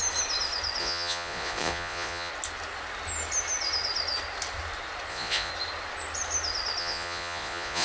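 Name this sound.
birds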